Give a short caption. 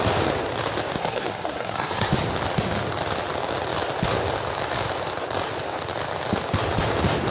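Kerala temple vedikettu fireworks: a dense, unbroken barrage of firecracker and aerial shell explosions that starts suddenly and keeps up without pause.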